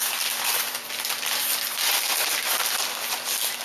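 Plastic Ziploc freezer bag crinkling as a folded box-board tray is slid into it: a dense rustle of small crackles, loudest about two seconds in.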